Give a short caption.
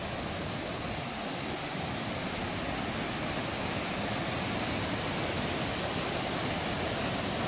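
Langfoss waterfall pouring down a steep rock face over boulders, a steady rushing of water.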